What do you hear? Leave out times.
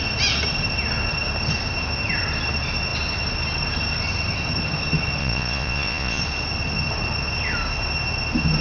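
Steady high-pitched insect drone held on one note over outdoor background noise, with a few short falling chirps scattered through it.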